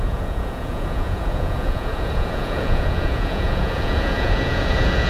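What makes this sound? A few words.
jet engine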